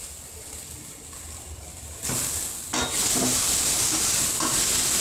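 Chopped tomatoes frying in hot oil with onion and ginger-garlic paste in a steel kadai. A faint sizzle turns into loud sizzling about two seconds in as they go into the pan. A metal spoon clicks against the pan about three seconds in and again near the end as the mixture is stirred.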